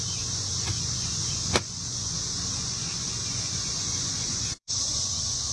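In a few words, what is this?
insect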